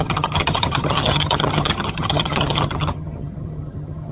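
Fingers typing on a computer keyboard: a quick, irregular run of key clicks. The clicks stop a little under three seconds in, leaving only a dull low rumble.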